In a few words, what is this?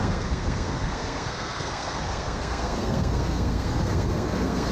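wind and water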